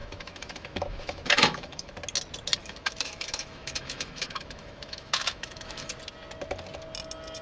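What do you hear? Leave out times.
Hand tools and small metal parts clinking and clattering against a steel welding table as they are picked up and set down.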